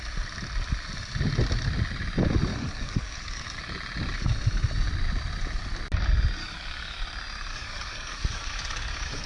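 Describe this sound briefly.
Electric olive shaker running on its pole: a steady motor whine that wavers in pitch, under bursts of low rumble.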